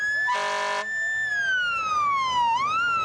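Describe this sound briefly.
Fire engine's siren winding up and down again and again.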